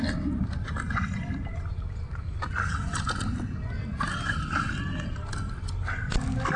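Dry bamboo sticks being laid out and shifted on dirt: light wooden clattering and scraping, with one sharp knock near the end.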